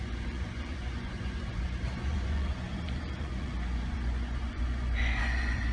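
2013 Ford F-150's engine idling, a steady low hum heard from inside the cab. A faint high tone joins in near the end.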